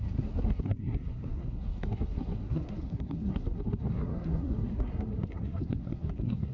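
Wind buffeting the microphone of a moving enduro motorcycle, with the engine running underneath and frequent small knocks and rattles.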